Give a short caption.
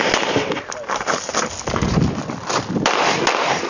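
Handgun shots fired in short strings at irregular intervals.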